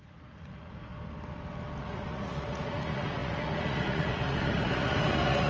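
Claas Lexion 760 combine harvester running, its engine and threshing machinery making a steady drone with a steady whine, growing louder as it approaches.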